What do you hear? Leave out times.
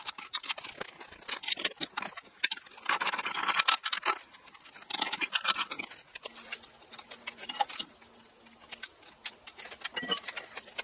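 Irregular light clicks and taps.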